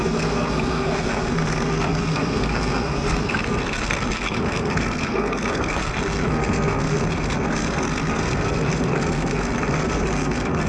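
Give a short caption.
Wind and road noise on a moving bicycle's camera: a steady loud rush with a low hum from the tyres on tarmac.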